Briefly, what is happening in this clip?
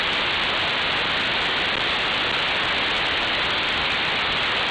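Steady, loud rush of wind over a motorcycle-mounted action camera's microphone at motorway speed. It is an even hiss with no engine note standing out.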